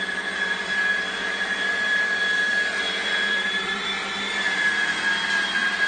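Electric meat grinder with a grater-drum attachment running, shredding raw potatoes: a steady motor whine over a low hum, the pitch sagging slightly a little before the end as it takes load.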